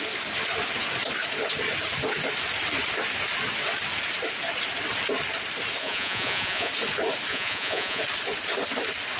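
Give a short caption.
Heavy rain mixed with hail pelting pavement and standing water: a dense, steady hiss of rain broken by many sharp ticks of hailstones striking.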